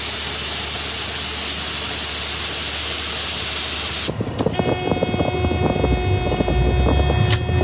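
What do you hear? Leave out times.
Shelled corn pouring from a chute into an auger hopper, a steady even hiss.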